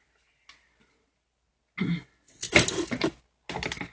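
A woman clearing her throat: after a near-silent pause, a brief voiced sound about halfway in, then a loud rough burst and a shorter one near the end.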